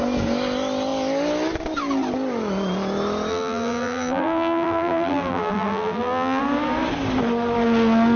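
Audi Sport Quattro S1's turbocharged inline five-cylinder engine pulling hard, its pitch climbing through each gear and dropping at the shifts, over several short clips cut together.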